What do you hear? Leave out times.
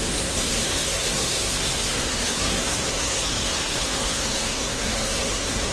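Shelled corn pouring from a tipped truck bed through a wire grate into a grain auger's hopper, a steady rushing hiss over the low running of the auger and machinery.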